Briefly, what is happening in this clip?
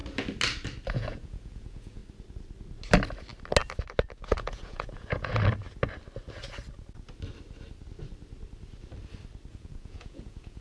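Fabric rustling as it is gathered and moved.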